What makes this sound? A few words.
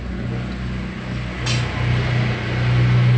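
motor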